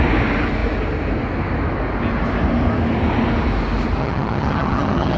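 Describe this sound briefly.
Road traffic.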